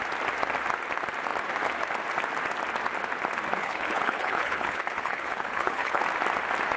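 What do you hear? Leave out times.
Audience applauding steadily, many hands clapping in a large hall.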